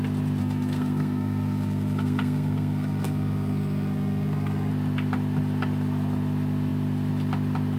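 Cotton swab scrubbing flux residue off a laptop motherboard with isopropyl alcohol, heard as scattered faint ticks and clicks over a steady low hum.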